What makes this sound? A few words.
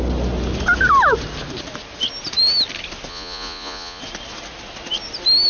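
bird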